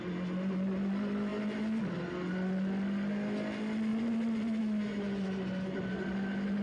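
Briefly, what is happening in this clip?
Skoda Fabia R5 rally car's turbocharged 1.6-litre four-cylinder engine, heard from inside the cockpit while driven hard. The pitch climbs under acceleration and drops sharply at each upshift, and it sinks lower a couple of times as the car slows.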